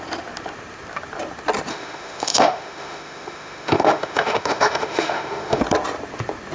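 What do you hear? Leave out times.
Small thin-cardboard toy box being torn open along its zigzag perforated tear strip and its flap pulled open: irregular sharp clicks and snaps of card.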